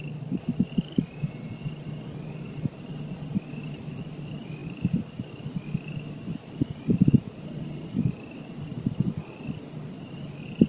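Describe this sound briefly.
Night chorus of frogs and crickets.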